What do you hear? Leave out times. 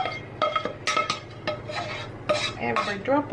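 A spoon stirring granola ingredients (oats, nuts, seeds, coconut oil and honey), scraping and clinking against the dish in quick, irregular strokes.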